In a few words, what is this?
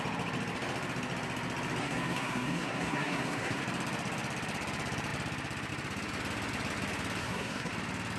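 snowblower engine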